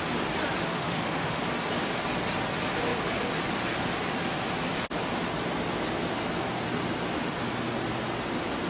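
Steady, even hiss of loud background noise with no distinct tones, the constant din of the equipment-filled room, broken by a brief dropout about four and a half seconds in.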